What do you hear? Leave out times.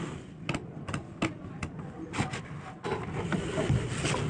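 Plastic casing of a rechargeable LED emergency light being handled and taken apart with a screwdriver: scattered clicks, knocks and rustling of plastic parts.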